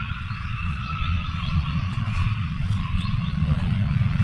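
A low, rapidly pulsing motor rumble, like a small engine, growing steadily louder, with faint wavering higher tones above it.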